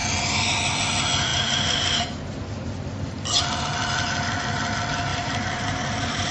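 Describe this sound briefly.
Steel blade pressed against a large water-fed carborundum grinding wheel on a Japanese kaiten wet grinder. It gives a high squealing grind in several long passes, with short breaks in which only the quieter low running of the wheel is heard.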